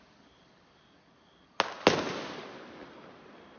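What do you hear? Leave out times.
Aerial fireworks bursting in separate bangs.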